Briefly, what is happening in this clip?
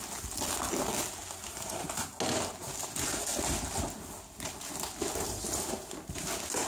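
Plastic courier mailer bag and a thin foam wrapping sheet crinkling and tearing as a parcel is unwrapped by hand: a long run of irregular rustles and sharp rips.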